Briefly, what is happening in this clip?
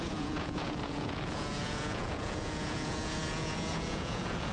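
Rotax 125 DD2 EVO two-stroke kart engine running at racing speed, heard from on board, its revs climbing along the straights and dropping into the corners several times.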